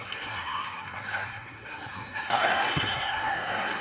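Football match sound from the pitch: men's voices shouting and calling in a mostly empty stadium, with dull thumps of the ball being kicked. About two-thirds of the way in, the sound cuts abruptly to a louder stretch of pitch and crowd sound.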